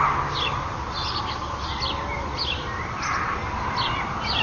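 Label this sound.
songbird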